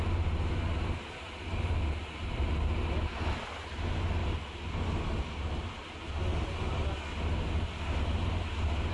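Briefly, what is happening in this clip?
Low rumble of a vehicle on a road, mixed with wind on the microphone, swelling and dipping irregularly.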